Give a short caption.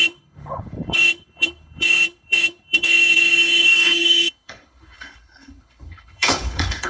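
A car horn sounding in about seven short toots.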